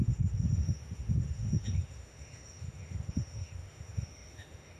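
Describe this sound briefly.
Insects trilling steadily at a high pitch.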